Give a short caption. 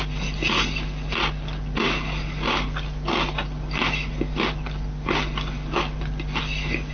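A man biting into and chewing a small German pretzel.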